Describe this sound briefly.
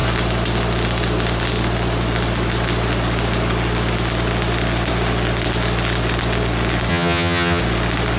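Stick-welding arc crackling steadily as a 5/32" 6013 electrode burns, over the hum of a Lincoln SAE 300 engine-driven welder running under load.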